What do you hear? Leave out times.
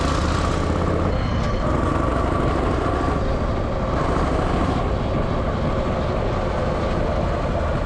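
1949 Harley-Davidson Panhead V-twin engine running, a steady low rumble.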